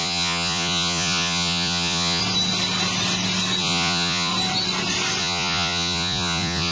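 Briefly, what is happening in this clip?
Caterpillar D8N crawler bulldozer driving: its diesel engine runs steadily under a continuous high squeal and rasp from the steel tracks.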